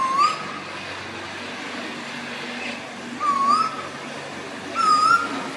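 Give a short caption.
Male Pacific koel (storm bird) calling.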